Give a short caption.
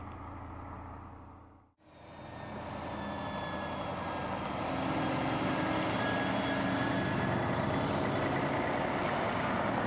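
A fire engine and other emergency vehicles driving past.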